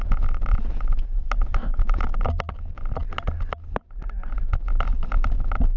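A camera's microphone jostled up close by a dog: a loud low rumble with many quick knocks and scrapes against the mic, dipping briefly about four seconds in.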